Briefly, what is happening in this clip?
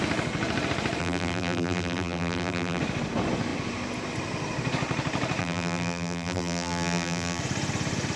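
Honda GB350 motorcycle's single-cylinder engine running under way, a steady pulsing exhaust beat that dips and swells a few times with the throttle.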